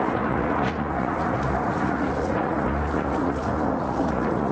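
Thunder rumbling steadily, with rain falling.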